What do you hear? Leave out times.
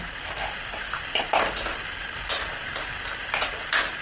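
A string of sharp, irregular clicks and taps: a dog's claws on a parquet floor and clothespins clattering into a plastic bowl on the floor.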